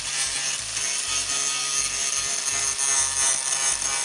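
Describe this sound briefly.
Angle grinder grinding the sheet metal of a car body panel, a loud steady grind with a high whine.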